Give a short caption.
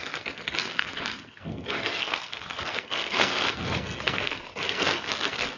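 Plastic packaging crinkling and rustling in irregular stretches as a liquid CPU cooler is pulled out of its box and unwrapped from its plastic bag.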